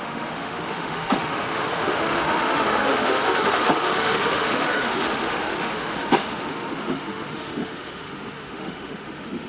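Leyland railbus RB004, a single-car diesel railcar, rolling slowly past close by: its engine and running noise build to a peak about three and a half seconds in, then fade as it moves away. Several sharp clicks come as its wheels cross rail joints.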